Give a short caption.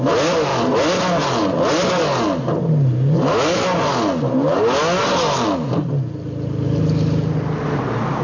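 Ferrari Enzo's V12 engine idling steadily.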